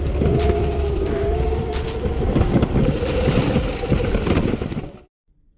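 Razor MX650 pit bike converted to a 72 V, 3000 W electric motor, ridden fast: a wavering motor and drivetrain whine over heavy rushing wind noise, with rattling knocks as the bike runs over rough ground. It cuts off suddenly about four and a half seconds in.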